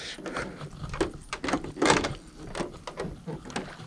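Irregular knocks and light rattles, a few a second: footsteps on wooden dock boards and the handling of a camera carried while walking.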